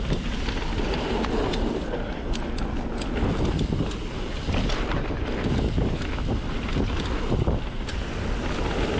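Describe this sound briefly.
Wind buffeting the microphone of a camera on a mountain bike descending a dirt singletrack, with tyre noise and frequent knocks and rattles from the bike over bumps.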